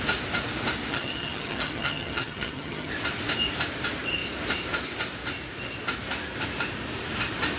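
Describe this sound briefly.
Iron ore wagons of a long freight train rolling past, their wheels clacking over the rail joints in a steady rhythm.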